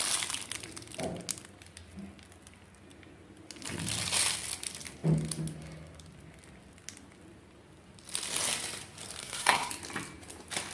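Piping bag of whipped cream crinkling as it is squeezed, in about four separate bursts, each one piping a rosette.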